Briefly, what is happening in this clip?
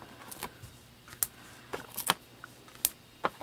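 Hands handling cardstock and pressing small adhesive dots onto a paper card: scattered faint taps, clicks and paper rustles.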